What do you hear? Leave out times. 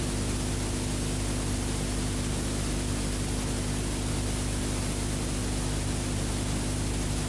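Steady hiss with a low hum and no other sound: the noise floor of a film transfer with no soundtrack.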